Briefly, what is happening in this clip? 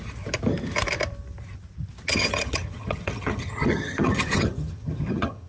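Handling noise from a MrCool quick-connect line set being lined up with the brass service valve on the outdoor unit: irregular scraping and rustling of the insulated copper line, with small metal knocks. There are quiet pauses between the bursts of handling.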